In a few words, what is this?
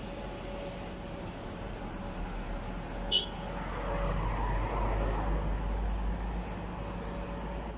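traffic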